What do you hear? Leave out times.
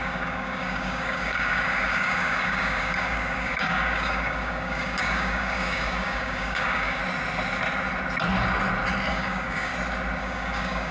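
Ice-hockey play in an indoor rink: a steady hum with scattered sharp clacks of sticks and puck, the loudest.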